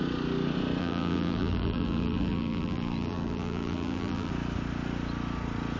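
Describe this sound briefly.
Small gasoline-engine garden tiller running steadily, its tines churning the soil of a raised bed.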